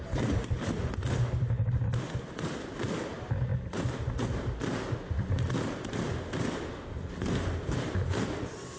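Dense, irregular thumps and knocks, several a second: handling noise from a camera carried by someone walking in a marching picket line.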